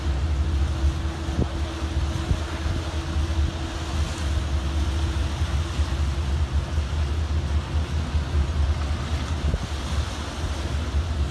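Wind buffeting the microphone over washing harbour water, with a faint steady hum that fades away about halfway through.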